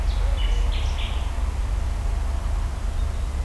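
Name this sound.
bird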